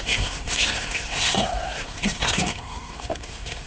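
A few faint, short calls from macaques, single thin notes scattered a second or so apart, over light rustling.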